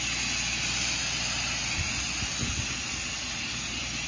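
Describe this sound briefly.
Pressure washer wand spraying a high-pressure jet onto limestone paving: a loud, steady hiss, with the machine humming low underneath.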